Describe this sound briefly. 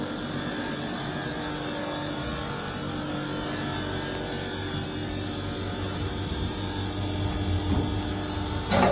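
Tacchella 1623U cylindrical grinder running: a steady machine hum with several held tones from its motors.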